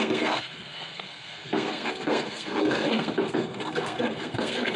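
A spatula stirring and scraping thick mung dal dough in an aluminium pot, with short knocks against the pot. There is a brief pause about half a second in.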